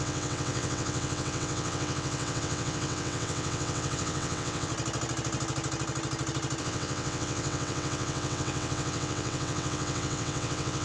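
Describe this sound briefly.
A small engine running steadily at an even speed, with a fast regular firing beat.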